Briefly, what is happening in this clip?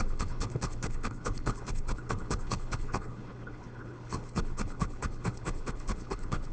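Felting needle stabbing rapidly into wool roving on felt over a felting mat.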